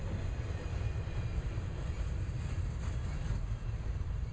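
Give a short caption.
Double-stack intermodal container well cars rolling past: a steady, low rumble of steel wheels on the rails.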